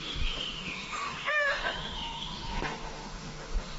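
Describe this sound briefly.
Free-range chickens calling faintly.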